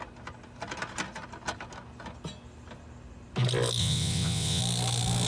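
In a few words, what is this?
air conditioner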